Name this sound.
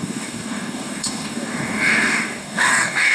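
crow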